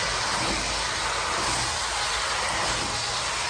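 Steady hiss of spinach and chicken cooking in a steel kadai over a gas flame, steaming as it is stirred, with a low steady rumble underneath.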